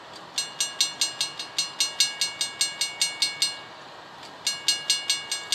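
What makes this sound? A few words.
crossing bell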